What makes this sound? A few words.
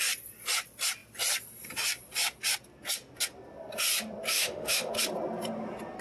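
card scraping screen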